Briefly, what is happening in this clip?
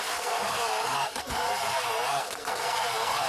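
Homemade engine-driven sawmill running and cutting ulin (Bornean ironwood), its engine note wavering under the load of the cut.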